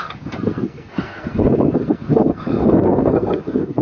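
Wind buffeting the camera's microphone: an uneven low rumble in gusts, growing louder about one and a half seconds in.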